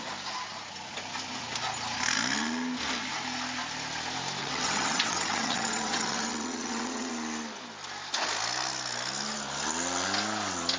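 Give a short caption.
Rock crawler pickup truck's engine revving up and down again and again under load as it climbs a steep rock ledge.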